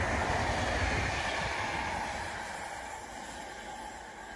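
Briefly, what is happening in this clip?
A short passenger multiple-unit train passes close by along the platform.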